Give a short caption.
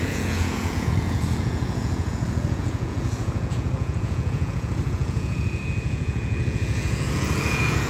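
Steady engine hum and road noise from riding along a town street, with cars and motorbikes passing close by.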